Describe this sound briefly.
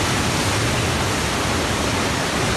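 Atlantic surf breaking over rocks: a steady rush of churning whitewater that swells louder as bigger waves break, especially in the later part.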